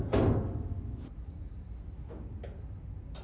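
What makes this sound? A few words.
dryer panel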